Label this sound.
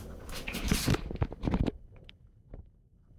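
squeaky ball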